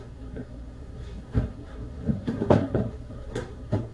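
Old caulk being picked and scraped away by hand from around the tub spout pipe opening: a handful of short scratchy knocks and scrapes, the loudest a little under three seconds in.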